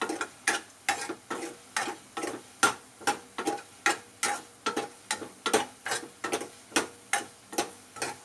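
Metal ladle stirring popcorn into a tomato mixture in a stainless steel kadai, scraping and clinking against the pan in a steady rhythm of about two strokes a second.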